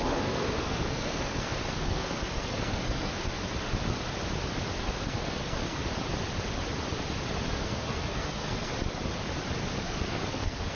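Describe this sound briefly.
Steady, even hiss of background noise with no speech, spread evenly from low to high pitches.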